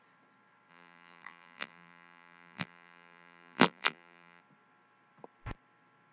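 Computer mouse clicking: about seven sharp clicks at uneven intervals, some in quick pairs, over a faint steady hum.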